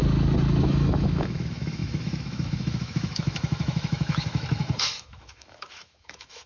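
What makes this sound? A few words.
motorcycle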